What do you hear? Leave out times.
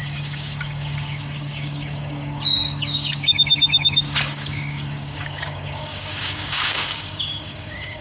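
Insects in a steady high, even drone.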